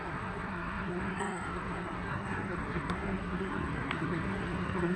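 SM42 diesel shunting locomotive's engine running with a steady low hum, growing gradually louder as the locomotive approaches.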